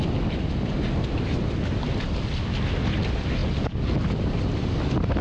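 Strong wind buffeting the microphone in a steady low rumble, with the wash of shallow sea water behind it.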